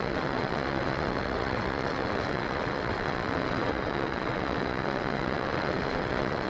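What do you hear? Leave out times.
Onboard sound of a Multiplex Easystar 2 model plane in flight: the electric motor and pusher propeller running with a high whine that wavers slowly in pitch, over a steady rush of wind and airframe noise.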